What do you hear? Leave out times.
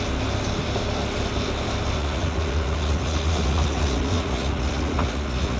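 Sportfishing boat's engine running steadily under way, a constant low drone, with rushing water from the wake over it.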